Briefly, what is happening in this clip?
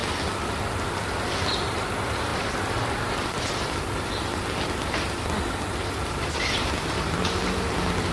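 A steady low rumble with scattered brief rustles and soft slaps as an aikido partner is thrown and falls on the mat.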